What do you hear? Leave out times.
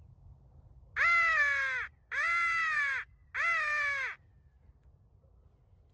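Crow call sounding five loud, close caws to imitate crows.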